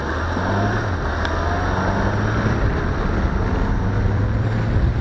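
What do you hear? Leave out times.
Car engine idling quietly.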